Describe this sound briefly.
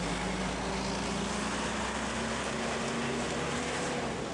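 Ikarus 435 articulated diesel bus driving past close by.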